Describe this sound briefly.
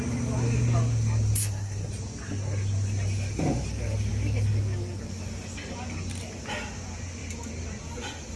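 A man's low, drawn-out wordless 'mmm' sounds of appreciation in several stretches while he savours a sip of beer, over a steady high drone.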